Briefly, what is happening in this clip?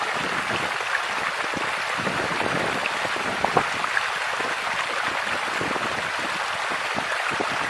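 Steady hiss of running and dripping water, like rain or a trickling stream, with scattered small drips and clicks.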